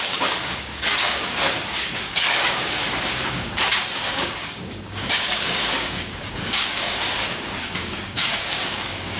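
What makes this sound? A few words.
shovel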